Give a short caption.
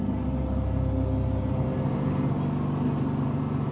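A ferry's engines running underway, a steady low drone with an even pulse, over water rushing in the ship's wake.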